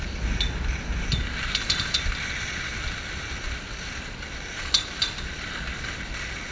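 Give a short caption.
Skis sliding uphill over packed snow behind a T-bar tow.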